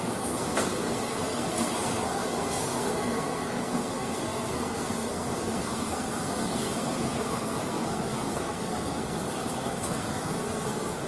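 Florida East Coast intermodal freight train rolling past at speed: a steady rumble of steel wheels on the rails, with light clicks and a faint high wheel squeal now and then.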